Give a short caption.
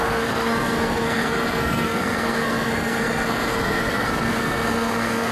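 Electric motor and pusher propeller of a Bixler foam RC plane heard from a camera on the plane in flight: a steady high whine over wind rushing past.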